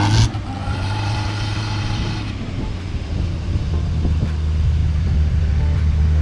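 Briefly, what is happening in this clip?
A ute's engine driving through soft beach sand.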